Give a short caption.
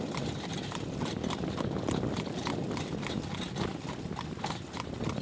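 A carriage horse's shod hooves clip-clopping steadily on paving and cobblestones as it pulls the carriage, with people's voices mixed in.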